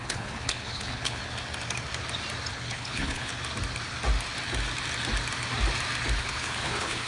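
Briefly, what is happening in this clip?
HO scale model trains running past on the layout track: a steady rushing rattle of small wheels on rail with a low motor hum.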